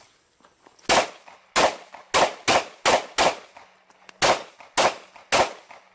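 Two pistols, one in each hand, fired in quick succession: about ten sharp shots, a run of six, a pause of about a second, then four more.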